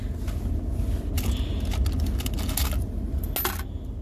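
Loose coins clinking against each other and a metal tin as fingers rummage through them, a few scattered sharp clicks, over a steady low rumble.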